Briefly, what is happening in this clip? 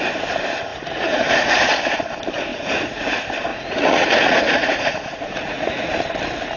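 Skis scraping and hissing over firm, packed snow as a skier links turns down a groomed slope.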